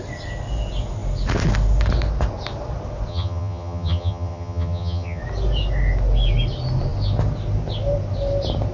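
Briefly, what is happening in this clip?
Small birds chirping faintly, many short high chirps in quick succession, over a low steady hum.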